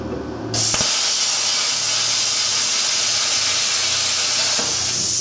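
Luch Profi CUT-50 plasma cutter cutting metal at about 36 amps: a loud, steady hiss of the arc and air jet starts suddenly under a second in, with a click just after, and holds steady.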